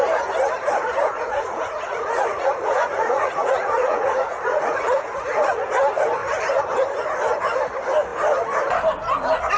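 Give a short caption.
Many dogs barking and yelping at once in a dense, continuous chorus of overlapping barks.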